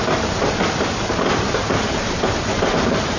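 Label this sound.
rain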